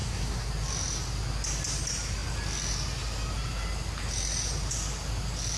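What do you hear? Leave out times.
Outdoor forest ambience.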